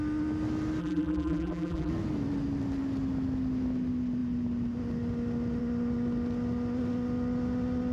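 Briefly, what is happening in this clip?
Benelli TNT 600i's inline-four engine pulling hard at highway speed.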